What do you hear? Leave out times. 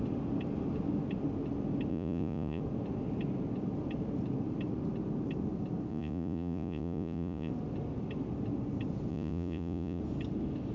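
Steady road and engine noise inside a car's cabin while driving on a highway.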